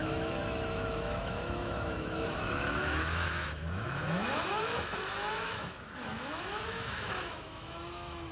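Cars doing burnouts at the drag start line: tyres squealing in a wavering whine while the engines rev, with pitch rising sharply about three and a half to four and a half seconds in.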